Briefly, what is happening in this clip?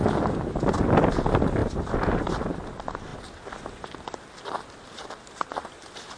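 Footsteps on thin snow and grass at a steady walking pace, each step a short sharp crunch.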